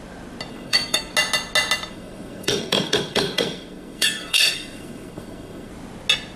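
A metal kitchen utensil tapping and clinking against cookware: a dozen or so short, ringing clinks in quick groups, the two loudest past the middle and a single one near the end.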